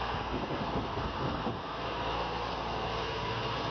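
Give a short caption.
A State Railway of Thailand diesel locomotive hauling a train of oil tank wagons approaches and passes.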